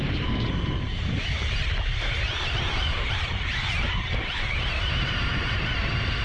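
LOSI Promoto MX RC motorcycle's brushless electric motor whining, rising and falling in pitch with the throttle, heard from a camera mounted on the bike over a heavy low rumble.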